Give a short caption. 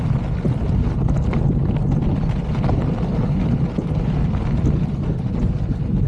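Wind buffeting the microphone as a Polygon Siskiu mountain bike rolls over a sandy, stony desert track. The knobby tyres crunch underneath, with scattered small clicks from gravel and the bike.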